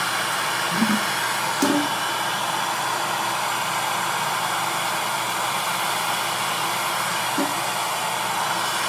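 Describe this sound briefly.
Steady noise of running shop machinery, likely the sander.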